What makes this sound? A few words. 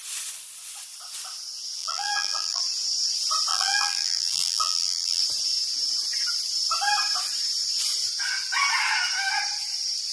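rooster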